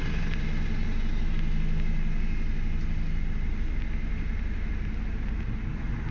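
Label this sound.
bus engine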